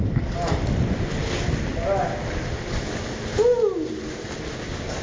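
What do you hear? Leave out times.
Wind buffeting a helmet-mounted camera and a mountain bike rattling down a rocky trail at speed.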